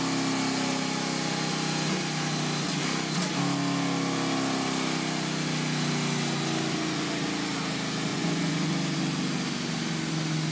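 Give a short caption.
Ducati Streetfighter 848's L-twin engine running on a rolling-road dyno through a Termignoni exhaust.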